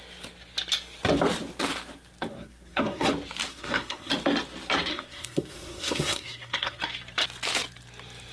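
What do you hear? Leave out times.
Bubble wrap and plastic packaging crinkling and rustling as a wooden bucksaw frame is handled on it, with scattered light clicks and knocks.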